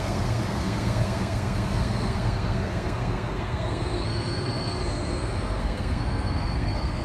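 Steady rumble of a Sydney Trains Tangara electric train running along the track, heard from inside the carriage. About halfway in, a faint high whine rises and falls gently.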